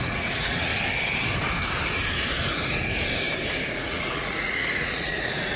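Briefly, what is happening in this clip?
Mitsubishi F-2 fighter's single General Electric F110 turbofan at low taxi power: a steady jet rumble with a high whine that wavers up and down in pitch.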